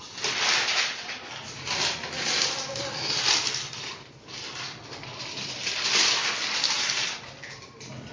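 Plastic wrapping on a large flat-screen TV panel rustling and crinkling in irregular bursts as the panel is handled and the wrap is worked open.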